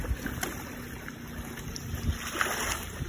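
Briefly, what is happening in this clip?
Muddy water sloshing and splashing as Asian elephants wallow and roll in a pond, with wind buffeting the microphone.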